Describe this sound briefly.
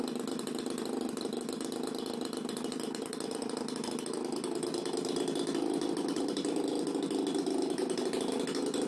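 AGM 30cc two-stroke petrol model-aircraft engine turning the propeller of an RC P-47, running steadily on the ground with small rises and falls in speed. It is the engine's first run, and it runs very smooth.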